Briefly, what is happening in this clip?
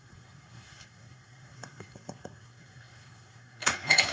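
Silicone spatula stirring lemon juice and cornstarch in a nonstick pan, the liquid sloshing over a low steady hum.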